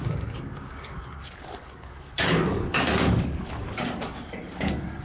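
Metal rear door of a van's utility service body being unlatched and swung open: a sudden clatter about two and a half seconds in, another shortly after, and a few lighter knocks near the end.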